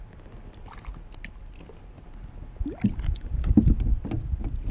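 A small brook trout splashing lightly at the surface beside the kayak as it is reeled in. About three seconds in, a run of louder low knocks and thumps with rustling follows as the fish and line are handled in the plastic kayak.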